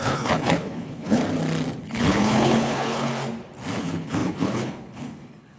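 Monster truck engine revving hard: about two seconds in its pitch sweeps up and holds high for over a second, then drops away.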